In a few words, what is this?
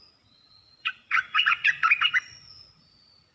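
bulbul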